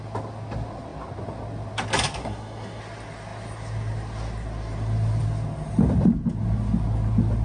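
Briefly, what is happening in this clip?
Cabin sound of a Kintetsu 1620-series electric train.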